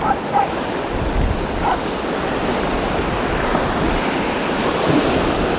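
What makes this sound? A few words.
surf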